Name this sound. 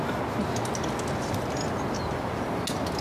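outdoor ambience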